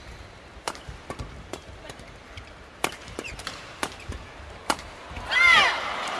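A doubles badminton rally: sharp clicks of rackets hitting the shuttlecock, about one every half-second to second. Near the end comes a short high-pitched squeal, the loudest sound, and then steady crowd applause as the point is won.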